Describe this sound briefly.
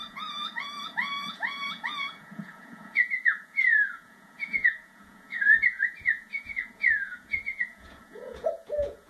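A man imitating farm animals and birds with his voice, one call after another. It starts with chicken-like clucking and drawn-out crowing calls.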